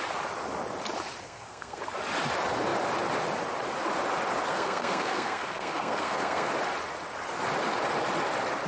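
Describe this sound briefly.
Small ocean waves breaking and washing up a sandy beach.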